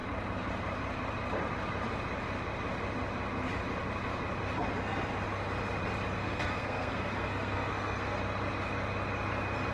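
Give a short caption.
A vehicle engine idling steadily, with a constant low hum and a thin steady whine.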